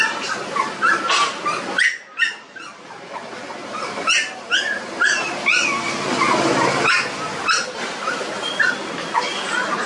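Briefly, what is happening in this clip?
Twenty-five-day-old puppies whimpering and yelping.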